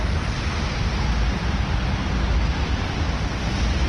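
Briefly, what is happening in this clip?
Steady rushing outdoor background noise with a heavy low rumble and no distinct knocks or voices.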